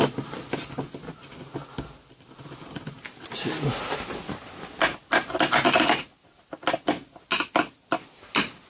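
Irregular clicks, taps and scrapes of a screwdriver and hand-handled hardware on a deck hatch fitted with a solar vent, as its screws are tightened. A short rasp comes about three and a half seconds in, and a dense run of clicks follows in the middle.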